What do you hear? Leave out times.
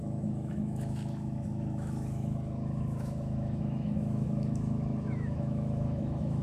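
Bedford truck engine running steadily as the truck approaches, growing gradually louder as it nears.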